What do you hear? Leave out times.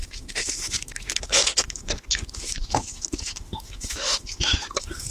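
Close-miked eating: wet, smacking chewing and biting of soft braised head meat, with gloved hands tearing meat apart, in many irregular short sharp smacks.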